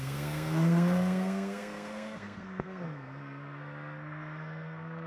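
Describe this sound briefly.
Mazda RX-7's rotary engine accelerating.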